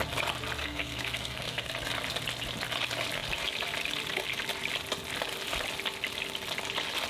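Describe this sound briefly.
Panko-breaded cubera snapper fillets shallow-frying in hot oil in a pan: a steady, dense crackling sizzle.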